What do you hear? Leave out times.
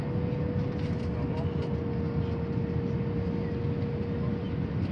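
Steady cabin noise of an airliner descending on approach: jet engines and rushing air, with a steady hum held at one pitch.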